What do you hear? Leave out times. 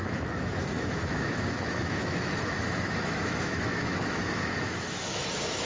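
Diesel-hydraulic locomotive running.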